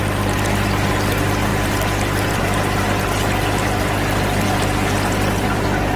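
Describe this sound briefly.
Water steadily pouring and trickling in an aquarium tank, with a steady low hum beneath.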